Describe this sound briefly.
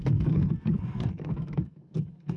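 Garden cart with a black plastic bed (Gorilla Carts) rattling and clattering as it is pulled on its wheels over rocky, uneven ground.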